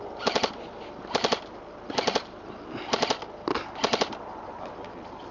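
Jing Gong Type 89 airsoft electric rifle firing about five short three-round bursts, a little under a second apart.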